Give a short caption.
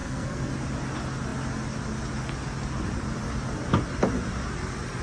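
Rear door of a 2003 Dodge Ram 1500 quad cab being opened by its outside handle.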